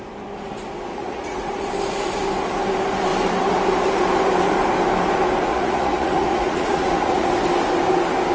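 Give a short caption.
Electric train passing on the elevated viaduct overhead.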